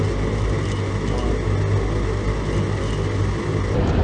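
Electric blower motor of a dust-filter demonstration rig running steadily, drawing air through its intake: an even hum with a faint high whine.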